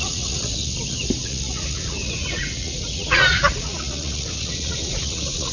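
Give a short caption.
A large flock of chickens clucking and calling while feeding.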